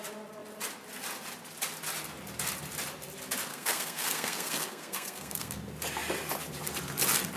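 Footsteps of two people walking on a hard floor, irregular steps getting a little louder as they come closer.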